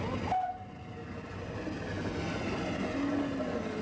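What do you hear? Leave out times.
Small ride-on miniature railway locomotive running along a raised garden track.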